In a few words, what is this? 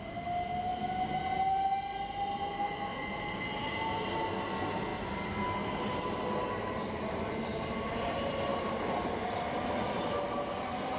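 electric train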